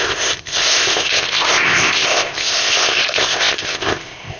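Hands squeezing and turning damp, crumbly fishing groundbait in a plastic bucket, working in the water just added: a gritty, crackly rustling that stops about four seconds in.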